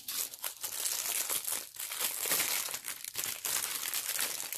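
Clear plastic packaging crinkling and rustling in the hands, in irregular crackles.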